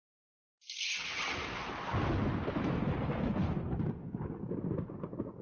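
Thunderclap: a sudden sharp crack about half a second in, followed by a long low rumble that slowly fades.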